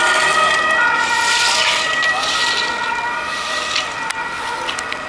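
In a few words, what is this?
siren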